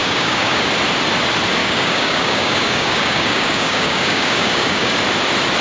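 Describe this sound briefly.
Whitewater mountain stream rushing down a rocky cascade: a steady, even roar of falling water.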